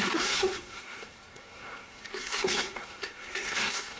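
Handling noises at a blender jar: short spells of rustling, scraping and light clattering as a container is worked at its top, three times.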